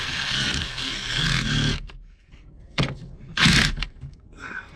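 Ryobi cordless impact driver running for about two seconds, driving a self-tapping screw through a solar panel mounting bracket into the van's roof sheet metal, then a short second burst. The fine-threaded screw strips out as soon as it reaches the sheet metal.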